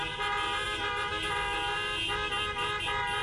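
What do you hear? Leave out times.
Many car horns honking at once, long overlapping blasts in several different pitches, over a steady low rumble of traffic.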